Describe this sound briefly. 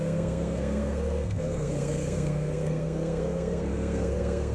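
Yamaha MT-07's 689 cc parallel-twin engine and exhaust under way in city riding: the revs climb in each gear and drop sharply at each shift, over and over, with a few lifts of the throttle between.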